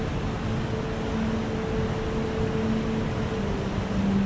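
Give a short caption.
Large waterfall in spate, heavy brown floodwater pouring over rock: a loud, steady rush of falling water.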